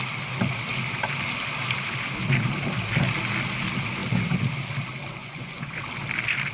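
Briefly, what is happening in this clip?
Water rushing and splashing along the hull of a J/24 keelboat sailing downwind at about 7 knots.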